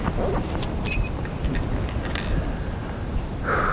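A few faint, sharp clicks and ticks, then a steady hiss that starts near the end.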